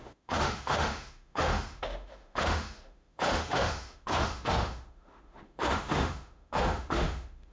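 Pneumatic nail gun firing nails through 2x4s into floor joists: about a dozen sharp shots, many in quick pairs.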